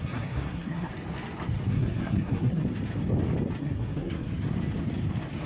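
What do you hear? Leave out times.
1913 Geiser Peerless Model R steam traction engine running under steam as it drives slowly, its engine chugging steadily with the clatter of gearing and iron wheels on gravel. The engine is running on its first firing in about 17 years.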